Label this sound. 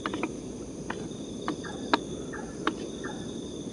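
insect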